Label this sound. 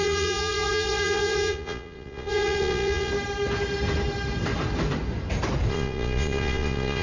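subway train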